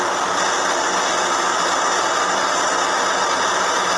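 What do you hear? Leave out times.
Gas burner flame blowing steadily into a small home-made melting furnace, with silver molten in the crucible.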